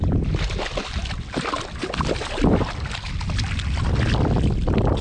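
Hooked speckled trout thrashing and splashing at the water's surface as it is reeled to the kayak and lifted out, loudest about two and a half seconds in. Heavy wind rumbles on the microphone throughout.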